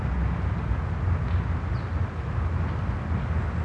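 Outdoor ambience: a steady low rumble, with a few faint, short, high chirps about one and a half and two seconds in.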